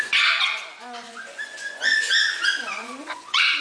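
Four-week-old Havanese puppies whimpering and yipping in short, high-pitched cries. Two loud breathy bursts come in, one near the start and one near the end.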